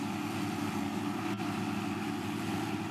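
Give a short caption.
Heavy diesel farm machinery, tractors and a forage harvester working at silage, running steadily under load.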